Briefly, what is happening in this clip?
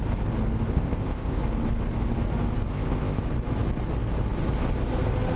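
Supercharged Honda S2000's four-cylinder engine running hard at track speed, heard from inside the cabin over loud road and wind noise. The engine note holds fairly steady, shifting in pitch a few times.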